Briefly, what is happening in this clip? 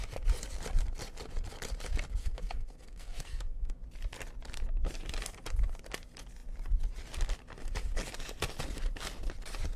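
Paper receipts being handled, folded and tucked into a paper pocket page: irregular rustling and crinkling of paper with many small clicks and taps.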